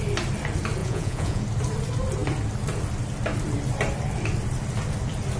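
Curry gravy simmering and crackling in a frying pan while a wooden spatula stirs boiled eggs into it, with scattered light clicks of the spatula against the pan over a steady low rumble.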